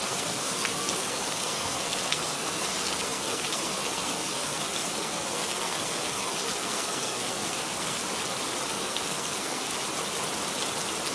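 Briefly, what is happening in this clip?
Heavy rain falling steadily: a dense, even hiss of countless drops.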